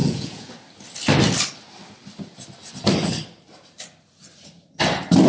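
Corrugated cardboard boxes scraping and knocking as the inner box holding a mixer is worked out of its outer shipping carton, in three separate bursts of handling, then a loud thump of the boxes on the table near the end.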